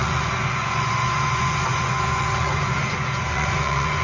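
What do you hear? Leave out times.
Excavator-mounted hydraulic vibratory pile driver running as it drives a pile: a steady, heavy low drone with a constant whine above it.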